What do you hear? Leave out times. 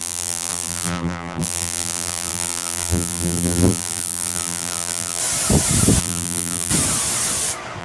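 Airless paint spray gun hissing as it sprays paint onto a wall, stopping and restarting many times as the trigger is released and pulled.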